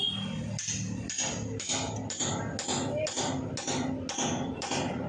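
Hammer blows on a steel bolt held in the cloth-packed bearing bore at the end of a tractor crankshaft, about two a second, starting about half a second in. Each is a sharp metallic strike with a brief ring. The blows press the cloth in and push the bearing out of the crankshaft.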